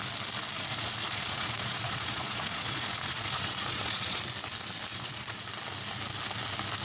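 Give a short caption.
Ginger and garlic sizzling in hot oil in a pot.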